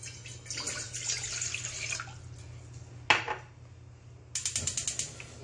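Water poured from a ceramic mug into an empty stainless-steel saucepan, splashing for about two seconds. Then comes a single sharp knock, and near the end a quick run of clicks.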